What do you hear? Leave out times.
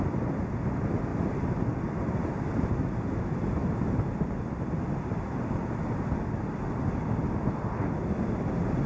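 Steady rushing wind over the microphone mixed with the tyre and road noise of a car driving along at speed.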